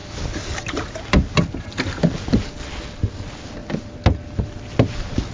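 Irregular knocks and thumps on an aluminum boat's deck as feet and gear shift around, about eight sharp knocks spread unevenly. It is the kind of hull noise that the angler fears spooked the crappie below.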